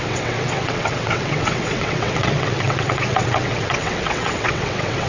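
A scatter of faint, irregular small clicks and ticks, with two sharper ones close together a little past the middle, over a low steady hum.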